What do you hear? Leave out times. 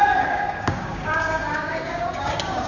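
Volleyball being struck during a rally.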